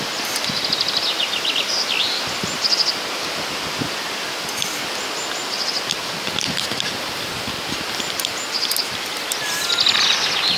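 Songbirds singing high, rapid trills and chirps over a steady outdoor background hiss, busiest near the start and again near the end. A few sharp clicks sound close together about six and a half seconds in.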